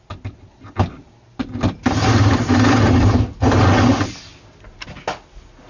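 Cordless power driver running in two bursts, one about a second and a half long and a shorter one just after, driving home the bolt that holds the seat belt retractor to the car's floor. A few sharp metal clicks of parts being handled come before it.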